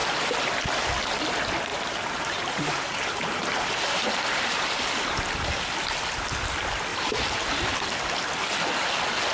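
Gentle water lapping and trickling, a steady wash with scattered small ticks and splashes.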